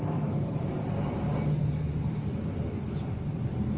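Steady low mechanical drone, like a motor running, continuous and unchanging.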